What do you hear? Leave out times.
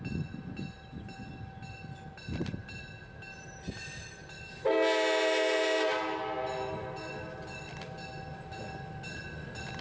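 GP10 diesel locomotive's air horn sounding the grade-crossing signal: long, long, short, long, over a low engine rumble.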